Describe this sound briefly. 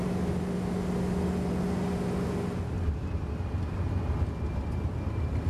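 Dodge camper van's engine and road noise heard inside the cab: a steady drone with a held hum while the van labours up a long hill at its top speed.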